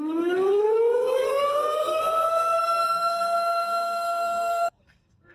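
Air-raid siren winding up from a low pitch to a high, steady wail, then cutting off suddenly about four and a half seconds in.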